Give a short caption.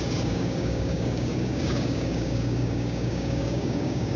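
Excavator's diesel engine running steadily under working load while the bucket digs and dumps mud, heard from the operator's seat, with a few short knocks scattered through it.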